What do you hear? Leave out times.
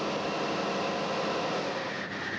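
Mark VII Aquajet GT-98 rollover car wash machinery running: first a steady rushing noise.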